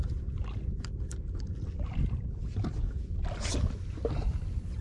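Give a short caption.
Steady low rumble of wind on the microphone and water against a small fishing boat's hull, with a faint steady hum and scattered light knocks.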